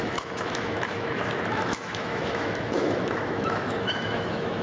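Table tennis ball clicking off sandpaper-faced paddles and the table during a rally, with a low murmur of voices behind.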